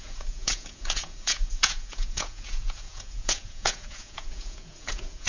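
Tarot cards being shuffled by hand: a run of crisp, irregular card slaps, a few a second.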